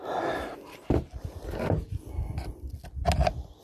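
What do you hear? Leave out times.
Scattered short metallic clinks and knocks of hand tools and a vacuum cleaner motor being handled on a workbench.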